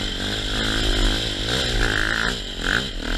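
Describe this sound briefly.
KTM 450 four-stroke single-cylinder dirt bike engine under load off-road, its pitch rising and falling repeatedly as the throttle is opened and closed.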